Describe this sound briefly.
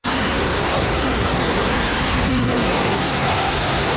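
Floodwater rushing steadily down the stairs into a metro station. After a cut, a low engine hum from a scooter riding through a flooded street swells and fades.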